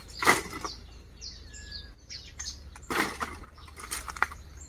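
Dry leaf litter and dead twigs crunching and crackling in a few short bursts, from footsteps and the handling of dry sticks on the ground.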